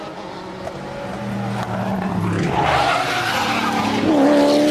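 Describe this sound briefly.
GT race car engines at full throttle, their pitch climbing and dropping as they rev up and shift through the gears.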